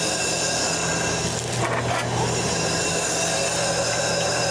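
Steady hum and hiss of running machinery, with a couple of faint light clicks about two seconds in as the nozzle is handled and fitted onto the laser cutting head.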